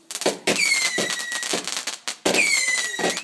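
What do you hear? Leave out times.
A firework cake firing a long string of shots, each with a whistle that drops in pitch, among many bangs and crackles. The whistles come in clusters with short lulls between them.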